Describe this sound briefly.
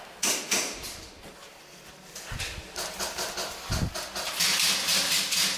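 Irregular sharp clicks and knocks, coming in quick runs at times, with a few low thuds, from players moving and shooting in an airsoft game.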